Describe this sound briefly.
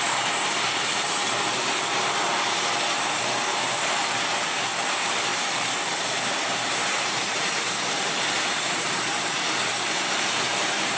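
Panavia Tornado jet's engines running at taxi power: a steady jet whine and rush that does not change much as the aircraft rolls slowly along.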